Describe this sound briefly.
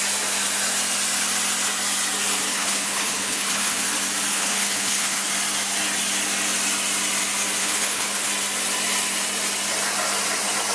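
CNC plasma cutter cutting 2 mm mild steel.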